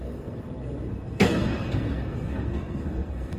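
A single loud bang about one and a half seconds in, fading over about half a second, over a steady murmur of a large stone hall.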